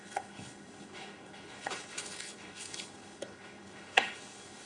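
Kitchen knife cutting apple into small pieces on a plastic chopping board: a few soft, scattered taps, the clearest about four seconds in.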